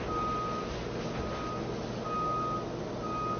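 Vehicle reversing alarm beeping: a steady high tone about half a second long, repeating roughly once a second, with one beat missing partway through. A couple of faint clicks come near the start.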